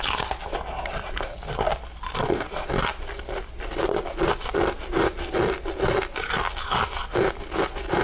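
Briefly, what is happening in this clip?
Close-up biting and chewing of sugar-dusted slabs of frozen honey ice.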